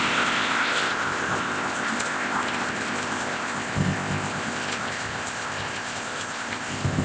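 Heavy rain falling in a steady downpour.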